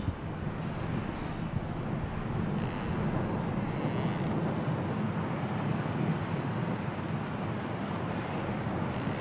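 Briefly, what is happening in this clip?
Strong wind of a snowstorm blowing steadily, an even rushing noise without a break.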